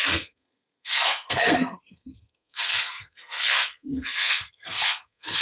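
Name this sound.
broom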